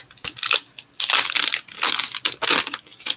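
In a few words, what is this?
card pack wrapper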